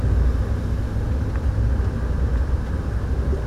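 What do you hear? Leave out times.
Steady low rumble of an Amtrak Superliner passenger car rolling along the track, heard from inside the coach, with a few faint clicks.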